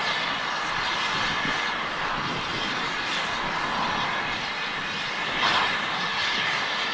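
Steam locomotive Twizell standing still and hissing steam, a steady rush with slow swells in strength.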